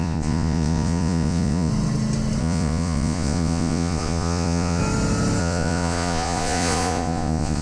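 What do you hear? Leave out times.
Race-car LS V8 engine in a Mazda MX-5, heard from inside the cabin at racing speed.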